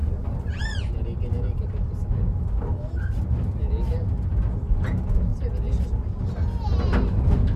Anykščiai, Lithuania, back to trainstation
tourist train returns to trainstation